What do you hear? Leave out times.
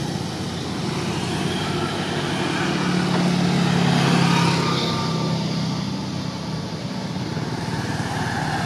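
Motor vehicles passing on a road.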